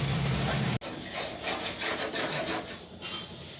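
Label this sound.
paint scraper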